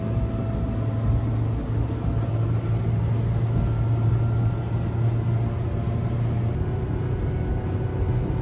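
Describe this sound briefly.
Honda 250 hp V6 four-stroke outboard running under way at cruising speed with a steady drone.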